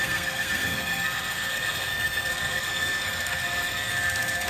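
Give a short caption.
Kitchen Mama electric can opener running on top of a small can, its motor driving the cutter around the side of the can with a steady whine.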